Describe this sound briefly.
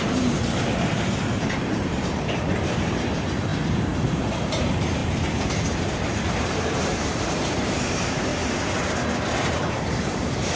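Freight train cars rolling past close by: a steady rumble and clatter of steel wheels over the rail joints.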